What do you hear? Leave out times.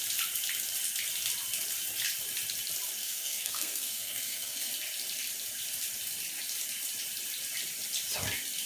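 Shower running steadily in a tiled shower stall, water spraying down onto a wet dog and the floor, a constant hiss with scattered small splashes.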